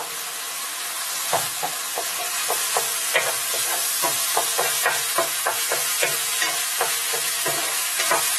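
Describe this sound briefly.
Tomato sauce frying in a hot pan with a steady sizzle, stirred and scraped with a wooden spatula in many small clicks and scrapes.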